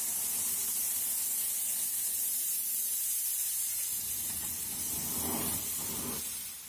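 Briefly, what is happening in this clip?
A batch of coloured smoke-ball firecrackers hissing.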